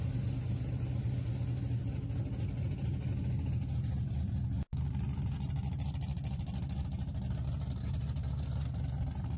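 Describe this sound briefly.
Engines and exhausts of lowered Chevrolet pickup trucks rumbling as they cruise slowly past.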